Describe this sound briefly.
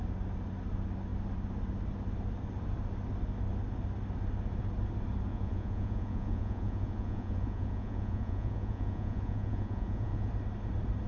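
Car engine and road noise heard while driving, a steady low drone with tyre and wind hiss.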